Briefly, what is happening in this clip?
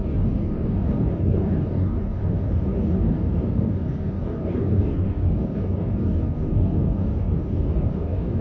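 New York City subway D train running at speed across a steel truss bridge, heard from inside the car: a loud, steady rumble of wheels on the track with a faint steady whine above it.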